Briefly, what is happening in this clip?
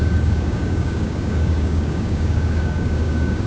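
A steady low droning hum that swells and dips slightly, with a thin steady high tone and a hiss over it.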